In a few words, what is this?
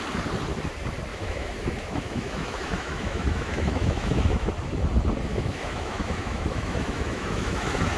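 surf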